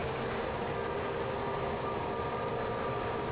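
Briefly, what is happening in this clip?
Cab noise of a moving electric monorail on rubber tyres: a steady running rumble with motor whine and a constant high-pitched tone.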